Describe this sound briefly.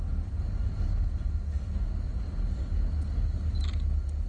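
Steady low rumble of a diesel freight locomotive approaching slowly.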